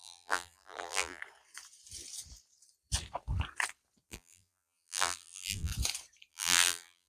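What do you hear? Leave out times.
Footsteps crunching through dry leaf litter and twigs on a forest path.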